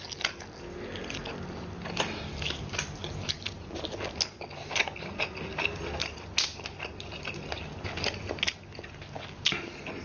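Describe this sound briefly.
Close-up eating sounds: chewing and mouth noises with many irregular clicks and crackles as sauce-coated, shell-on tiger prawns are peeled and eaten.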